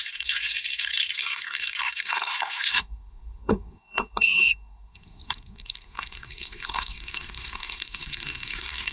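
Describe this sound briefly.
Close-up sounds of cosmetics being crushed, scraped and mixed by hand: a string of short crunches, taps and scrapes in separate bursts.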